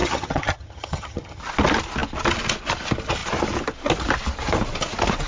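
Cardboard box and packaging inserts being handled and rummaged through by hand: an irregular run of light knocks, taps and crinkling rustles.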